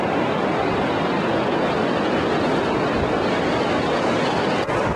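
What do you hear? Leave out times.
Ocean surf washing onto a beach: a steady, even rush of noise.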